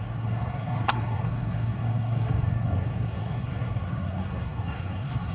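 A steady low motor drone, like an engine running at a distance, with one sharp click about a second in.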